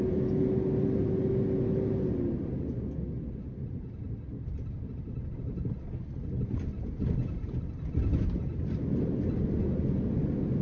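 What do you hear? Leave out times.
A vehicle driving: a steady low rumble of engine, tyres and wind.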